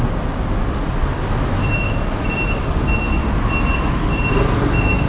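Street traffic noise with a vehicle's reversing alarm starting about one and a half seconds in: a high, evenly repeating beep, a little under two beeps a second.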